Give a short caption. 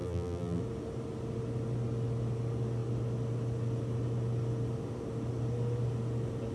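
Fokker 50 turboprop's engines and propellers droning steadily, heard on the flight deck.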